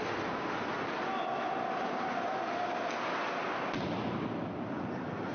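Ice hockey play in an arena: a steady hubbub of spectator chatter and play, with one sharp crack of a hit against the rink boards about four seconds in.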